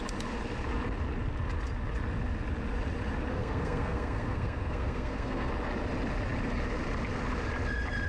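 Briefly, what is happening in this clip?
Mountain bike rolling downhill over cobblestones: a steady rumble and rattle of the tyres and bike shaking over the stones.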